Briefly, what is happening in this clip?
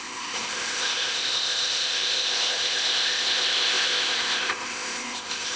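Wood lathe spinning a small wooden disc while a hand-held turning tool cuts its face: a hissing scrape over the steady hum of the machine.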